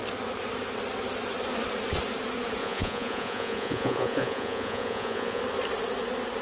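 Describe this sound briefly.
A honeybee colony buzzing in a steady hum around an opened hive.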